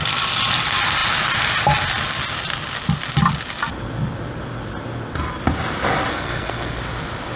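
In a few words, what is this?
frying butter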